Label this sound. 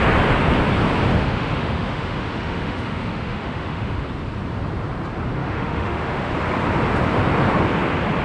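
ocean waves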